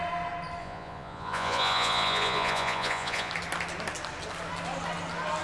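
A volleyball rally in a gym: ball hits and bounces, with voices throughout. About one and a half seconds in it gets suddenly louder, with players shouting and spectators cheering as a point is won.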